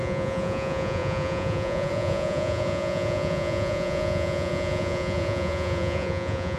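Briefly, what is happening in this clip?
Truck-mounted tree crane's engine running steadily while the boom and grapple saw are worked by remote, with a constant high-pitched whine over the engine rumble.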